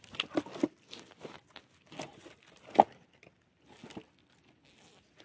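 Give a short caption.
Intermittent rustling, crinkling and tearing of handled material, with small knocks in between.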